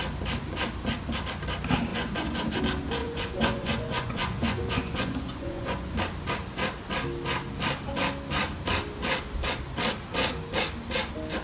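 Pencil scratching on toned drawing paper in short, regular hatching strokes, about three a second, growing louder in the second half.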